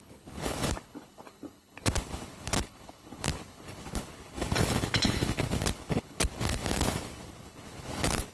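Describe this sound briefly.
Close-miked biting and chewing of hard white chalk: crisp cracks and crunches, coming in irregular clusters with short pauses between bites.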